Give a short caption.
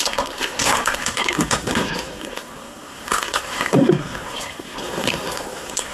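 Clay blocks knocking and clinking against one another as they are picked up and shifted by hand.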